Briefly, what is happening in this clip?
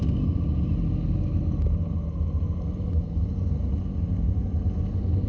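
Honda NC700's parallel-twin engine running, heard from the bike itself, with a steady low rumble.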